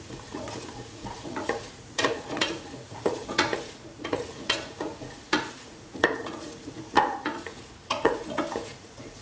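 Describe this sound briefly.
Spatula scraping and turning chopped potato, carrot, tomato and green chilli pieces in a stainless steel pan in repeated strokes, over a low sizzle of the vegetables sautéing in oil.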